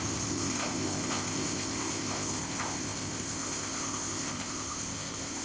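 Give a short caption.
Diesel engines of a Doosan DX225LCA and a Komatsu PC200 excavator running steadily. The first part carries a strong low hum.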